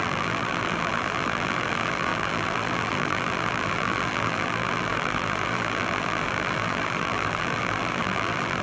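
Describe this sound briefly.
FM static from a Clarion car stereo tuned to 91.70 MHz: a steady hiss with no programme audible, the sign of a distant Sporadic-E signal faded into the noise.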